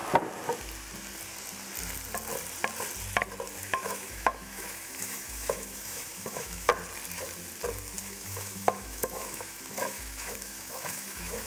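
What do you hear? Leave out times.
Kimchi fried rice sizzling in a non-stick frying pan as a wooden spatula stirs and scrapes through it, with many sharp taps of the spatula against the pan.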